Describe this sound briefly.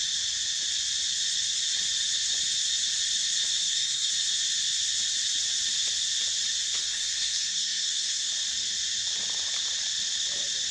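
Steady, high-pitched drone of a daytime insect chorus, unbroken and even in level.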